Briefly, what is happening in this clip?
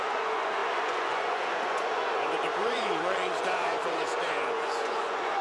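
Large hockey-arena crowd making a steady loud din of many voices.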